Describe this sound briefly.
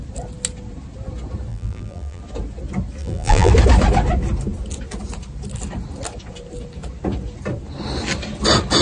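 Pigeons calling a few times, short cooing calls, over soft clicks and rubbing from fingers picking at an eggshell.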